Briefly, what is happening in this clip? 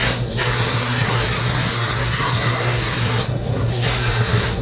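Hand-held compressed-air spray gun hissing in bursts as its trigger is pulled and released.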